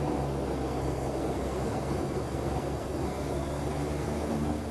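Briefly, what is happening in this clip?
The turboprop engines of a DHC-6 Twin Otter seaplane, with propellers spinning, running in a steady drone as it taxis on the water after landing. It is heard from inside the cabin.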